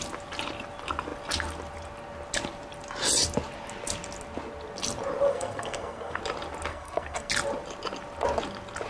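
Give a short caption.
Biting and chewing food, with many sharp crunches at irregular intervals, as fried chicken and palabok noodles are eaten.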